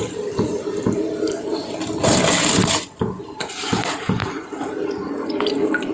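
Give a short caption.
Water with whole spices bubbling at a rolling boil in a steel pot.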